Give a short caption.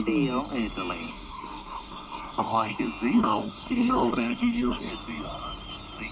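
Garbled single-sideband voices on the 40-metre amateur band coming through a homemade regenerative receiver, their pitch sliding as the ten-turn tuning pot is turned.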